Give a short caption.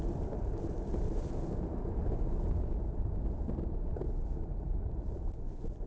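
Loud, steady low noise of a DN iceboat's runners sliding over smooth ice, mixed with wind buffeting the microphone as the boat sails.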